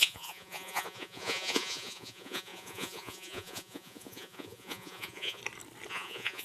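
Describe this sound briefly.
Close-miked chewing and biting of a man eating french fries, a continuous run of wet mouth smacks and short clicks with a few sharper bites scattered through.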